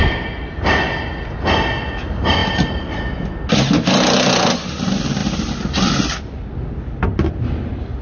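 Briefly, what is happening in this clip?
Metal parts of a tractor's seized mechanical brake being worked.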